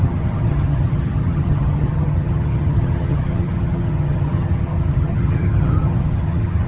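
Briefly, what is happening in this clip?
Boat engine running steadily with a deep low drone, under the rush of water churned up by the hull and wake.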